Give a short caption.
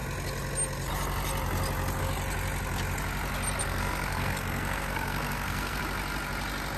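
Heavy diesel engine of earthmoving machinery running steadily, with a low, even hum.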